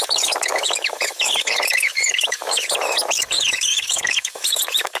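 Many small birds chirping and twittering continuously, their short high calls overlapping.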